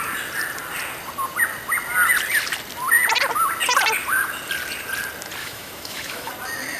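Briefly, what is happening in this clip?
Birds calling and chirping in forest along a stream.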